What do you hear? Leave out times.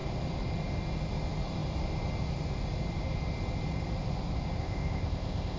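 Jet airliner engines running steadily, a constant low rumble with a thin high whine over it.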